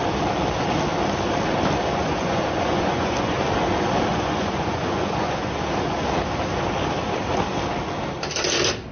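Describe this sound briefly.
Strips of butternut squash frying in oil in a stainless steel sauté pan over a gas flame, with a steady sizzle.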